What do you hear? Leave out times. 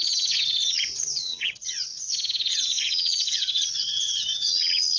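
Bird-lure recording of a mixed chorus of golden-bellied gerygone, white-eye and tailorbird calls.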